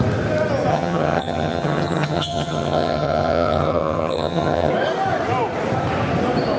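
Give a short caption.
Several basketballs bouncing on a hardwood gym floor during a shootaround, with voices talking and calling out in a large, echoing gym.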